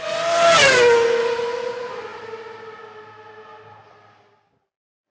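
A race car passing at speed: its engine note swells with a rush of noise, drops in pitch as it goes by about half a second in, then fades away over about three seconds.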